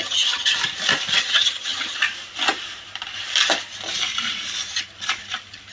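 Cardboard packaging being handled and opened by hand: faint rustling and scraping of thin card with scattered small clicks and taps, the sharpest about a second in and again past the middle.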